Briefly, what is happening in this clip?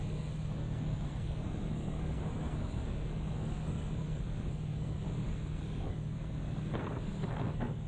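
Wind buffeting the microphone and water rushing past an inflatable banana boat towed at speed through a motorboat's wake. Under it runs a steady low drone from the towing motorboat.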